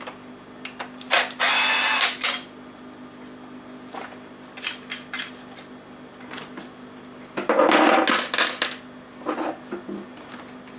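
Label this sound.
cordless drill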